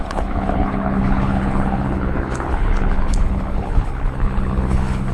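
Light propeller aircraft droning overhead, a steady engine note that cuts off suddenly at the end.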